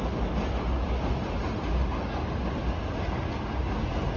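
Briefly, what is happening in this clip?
New York City Subway (4) train running past, a loud steady rumble with wheels clicking over rail joints in a regular rhythm.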